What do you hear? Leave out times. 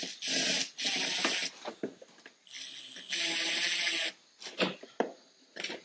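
Cordless impact driver running in short spells.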